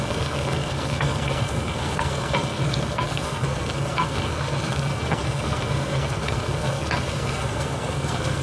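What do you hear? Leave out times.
Vegetables and coconut milk sizzling in a wok while a wooden spatula stirs them. There are scattered light knocks and scrapes of the spatula against the pan.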